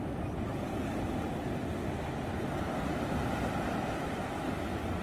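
Ocean surf: waves breaking and washing in over the shallows of a beach, a steady rushing noise that swells a little about halfway through.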